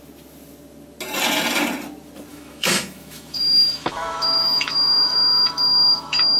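A cast-iron pan scrapes briefly onto the wire rack of an oven-style air fryer and the door shuts with one sharp clack, then the touch panel beeps again and again as the temperature is stepped up to 170 °C and the timer set.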